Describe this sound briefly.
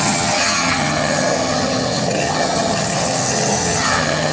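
Chainsaw engine revved up and down several times in quick succession, its pitch climbing and dropping with each blip of the throttle.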